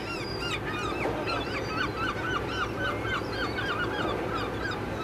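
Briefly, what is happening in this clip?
A flock of gulls calling over one another in a noisy squabble over fish scraps on the water.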